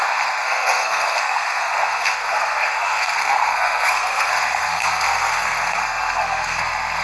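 Swimming-pool ambience: a steady wash of splashing water from swimmers, with a few light clicks and one sharp click about four and a half seconds in. A faint low hum wavers in about one and a half seconds in.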